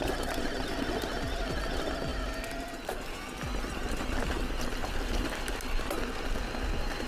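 Electric mountain bike ridden over a rocky dirt trail: tyres crunching on gravel, with a faint steady whine from the mid-drive motor and a few sharp clicks and knocks from the bike.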